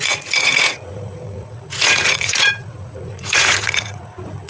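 Crisp deep-fried rice-flour snack pieces crunching, in four short bursts about a second and a half apart.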